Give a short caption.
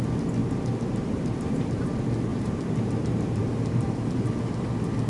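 Jet airliner cabin noise in flight: a loud, steady rumble of engines and airflow with an even low hum.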